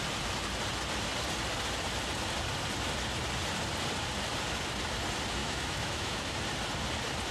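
Steady rain falling, heard as an even hiss without any thunderclap.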